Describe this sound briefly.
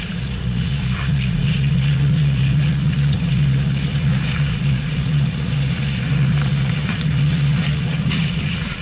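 Canal tour boat's motor running with a steady low hum.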